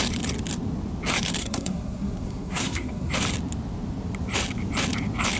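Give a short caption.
Ferro rod struck repeatedly, about eight sharp scraping strikes at uneven intervals: sparks being thrown at tinder to light a campfire that has not yet caught.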